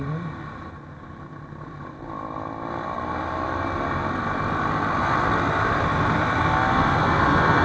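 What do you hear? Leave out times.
Sport motorcycle running at road speed, heard from the bike's onboard camera with wind rushing over the microphone.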